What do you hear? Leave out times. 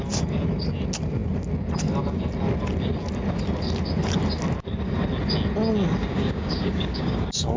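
Steady low rumble of a Shinkansen bullet-train carriage in motion, with close-miked chewing and small wet mouth clicks from someone eating a dumpling.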